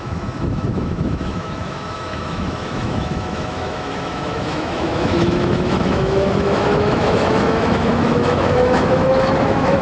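Tyne and Wear Metro battery locomotives hauling a Metrocar past at low speed: a steady rumble of wheels on track that grows louder about halfway through as the train comes close. A whine rises steadily in pitch over the second half as the train gathers speed.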